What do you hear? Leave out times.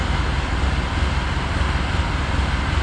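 Vintage Clark forklift's Continental flathead four-cylinder engine running steadily, a loud low rumble.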